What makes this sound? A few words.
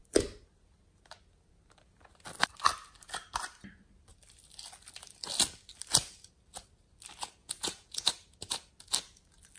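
slime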